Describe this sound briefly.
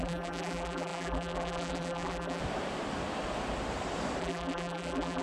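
Steady rushing of river water, the river running high after rain.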